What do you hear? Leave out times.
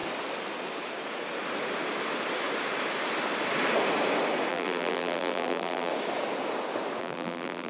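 Ocean surf washing onto a beach.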